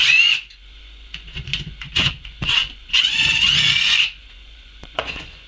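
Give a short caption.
Cordless drill running in two bursts.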